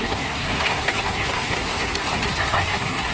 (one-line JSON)
{"title": "Shirokanedai, Minato-ku, Tōkyō-to, Japonia - Rain Drain", "date": "2015-02-15 14:50:00", "description": "Rainwater hitting the drain after an all night's rain.", "latitude": "35.64", "longitude": "139.73", "altitude": "30", "timezone": "Asia/Tokyo"}